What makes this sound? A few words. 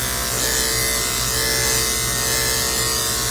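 hair clippers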